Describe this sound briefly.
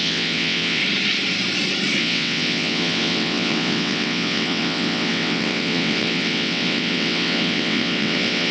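Railhead treatment train approaching: diesel locomotive engine running steadily under a loud, constant high hiss.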